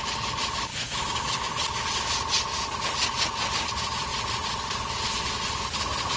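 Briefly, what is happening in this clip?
Gravity-feed airbrush spraying top coat: a hiss of air that swells and eases unevenly as the trigger is worked, over a steady whine.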